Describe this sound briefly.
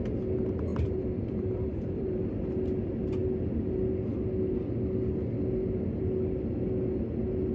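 Airliner cabin noise while taxiing: the jet engines at idle and the cabin air make a steady rumble with a constant hum.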